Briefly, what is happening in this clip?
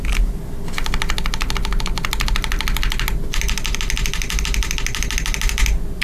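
Typing on a mechanical keyboard: an aluminium O-ring-mounted KBDfans Anode with lubed KTT Wine Red linear switches and GMK Darling keycaps.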